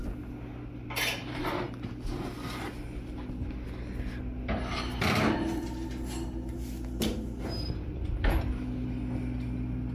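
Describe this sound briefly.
Kitchen handling sounds: a handful of knocks and clunks, like a door or cookware being moved, over a steady appliance hum.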